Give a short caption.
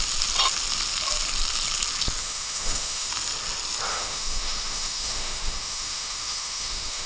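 Rainbow trout frying in olive oil in a cast iron pan, a steady sizzle.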